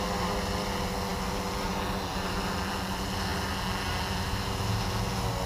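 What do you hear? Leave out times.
Flip Sport quadcopter's motors and propellers buzzing steadily in a hover, several pitches drifting slightly as the motors adjust speed.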